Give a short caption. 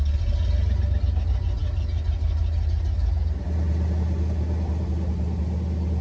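A 1970s Ford pickup's engine running just after being started.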